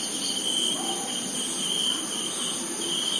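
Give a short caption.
Night chorus of crickets and other insects.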